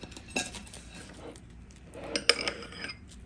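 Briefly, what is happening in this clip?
Metal utensils clinking against tableware: a few light clinks of metal tongs against a glass jar.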